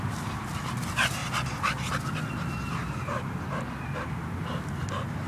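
Pit bull terrier panting in short, even breaths, about three a second, through the second half; a few rustles and knocks come before it.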